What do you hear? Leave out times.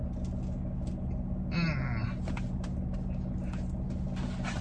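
A person chewing a bite of pizza over a steady low hum.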